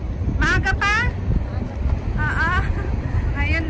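Outdoor street background on a seafront road: a steady, loud low rumble. It is broken three times by short high-pitched calls that bend in pitch.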